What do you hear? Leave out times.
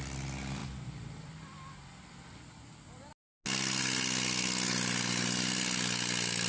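Diesel engines of two tractors, a Kubota MU5501 and a John Deere 5050, revving up to high, steady revs under full load as they pull against each other on a chain in a tug-of-war.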